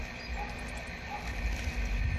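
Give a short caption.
Outdoor garden ambience: a steady high insect drone, with scattered short bird chirps and a low irregular rumble underneath.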